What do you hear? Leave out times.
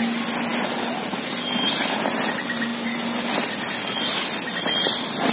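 Tropical forest ambience: a steady high-pitched drone of insects, with scattered short bird chirps. A few sharp clicks stand out.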